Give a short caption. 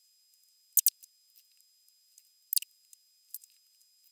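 Sparse, sharp clicks and snips of hand tools and wire being handled while power wires are cut and soldered to LED strips.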